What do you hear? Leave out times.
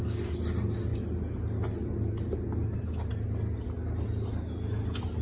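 Close-up eating sounds of boiled octopus being torn apart by hand and chewed: scattered sticky clicks and wet squelches.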